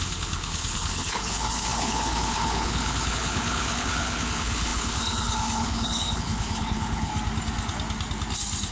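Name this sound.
tractor engine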